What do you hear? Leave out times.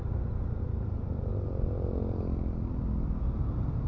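Riding a Honda scooter through city traffic: steady wind rush over the microphone and road noise, with engine sound rising and falling in pitch a couple of times.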